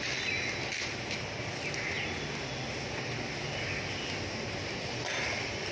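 Outdoor ambience with birds chirping faintly, broken by three sharp clicks or knocks.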